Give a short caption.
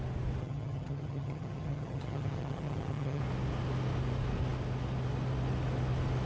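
Mack heavy-haulage prime mover's diesel engine running steadily with a low hum as it pulls a heavy oversize load slowly, growing gradually louder as it approaches, mixed with wind rush on the microphone.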